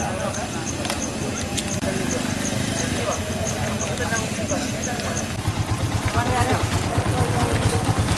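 Indistinct chatter from a crowd over a steady engine running in the background. The engine grows louder about halfway through.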